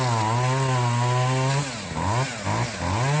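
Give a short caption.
Chainsaw revving up and down again and again as it cuts through the stems of an overgrown shrub-tree.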